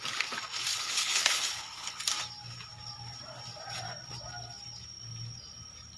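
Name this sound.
leaves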